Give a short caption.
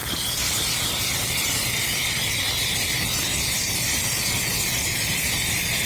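Gasoline burning over sodium reacting in water in a plastic tub, giving a steady high hiss over a low rumble.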